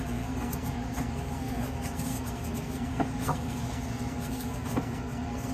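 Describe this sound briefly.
Steady low machine hum with a couple of constant tones in it, and scattered light taps and clicks as ladyfinger biscuits are set down in a stainless steel pan.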